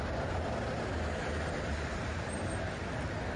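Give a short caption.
Steady city road traffic: a continuous rush of passing vehicles with a low engine rumble underneath.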